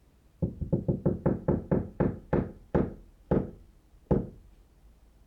Sound effects > Objects / House appliances
Subject : A door hinge making this noise as it swings open narually. As if someone was knocking at it. Date YMD : 2025 04 19 Location : Indoor Gergueil France. Hardware : Tascam FR-AV2, Rode NT5 XY Weather : Processing : Trimmed and Normalized in Audacity.